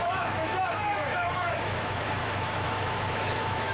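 Steady machinery drone of a fishing boat, with a constant low hum and a thin, steady high whine over it. Voices are heard briefly in the first second and a half.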